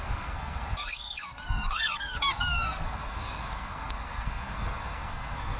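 A dog's squeaky toy squeaked about six times in quick succession as a Cairn Terrier chews it, starting about a second in. The first squeak is the longest and the rest are short.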